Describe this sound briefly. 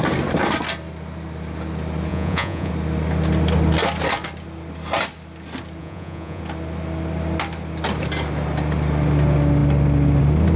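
Bobcat mini excavator's diesel engine running.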